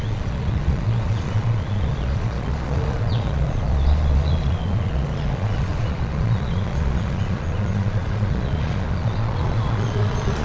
Downstairs is a repair shop, cars passing by, birds, airplanes... Nice spot! Recorded with a Perception 220, to a Fast-Track Pro on Logic.